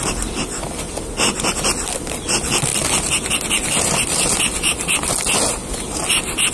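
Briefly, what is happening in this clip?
Wooden beehive being opened and handled: scattered sharp knocks.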